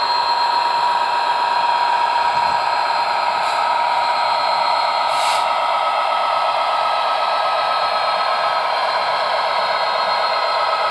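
A 00 gauge Bachmann Class 66 model locomotive running past with its LokSound V5 DCC sound decoder playing a Class 66 diesel engine sound through small onboard speakers: a steady engine drone with a high whine, and a short hiss about five and a half seconds in.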